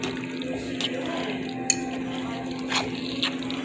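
A spoon stirring sauced rice and shredded chicken in a pan, with soft scrapes and a few light clicks against the pan, over a steady low hum.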